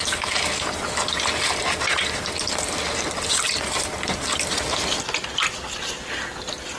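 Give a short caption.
Malt-filled cloth bag being kneaded and squeezed in a glass bowl of water, squishing and sloshing, with water dripping and trickling out of the cloth: malt water being extracted for sikhye.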